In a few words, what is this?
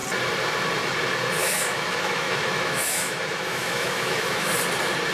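sizzling water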